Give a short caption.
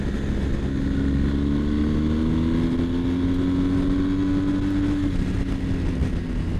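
BMW R1250 GS boxer-twin engine under way on the road, its note rising and falling several times as the rider accelerates and eases off, over a steady low rumble of wind and road noise.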